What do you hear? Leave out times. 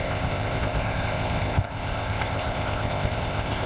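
John Deere 2240 tractor's three-cylinder diesel engine running steadily as the tractor is driven.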